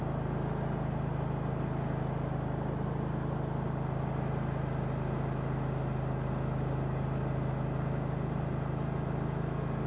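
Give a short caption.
Murray riding lawn tractor engine running steadily as the tractor drives along.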